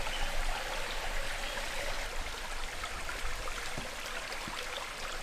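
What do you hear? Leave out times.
Shallow creek water trickling and babbling over a pebble bed, close to the microphone.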